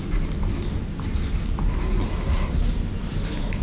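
Stylus scratching and tapping on a pen tablet as handwriting is written, with a few sharp clicks near the end, over a steady low hum.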